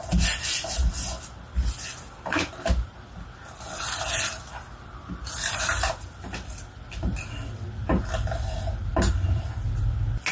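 Paper and cardstock being handled on a work surface: bursts of rustling and scraping, with several sharp taps and clicks.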